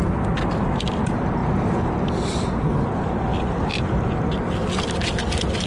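A red drum and a plastic measuring ruler being handled on a concrete slab: scattered scrapes and light taps, with one sharp knock about a second in and a run of small clicks near the end, over a steady low background noise.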